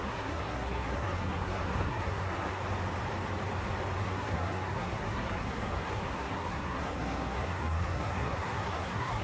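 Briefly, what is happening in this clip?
Diesel railcar engines running at a station platform.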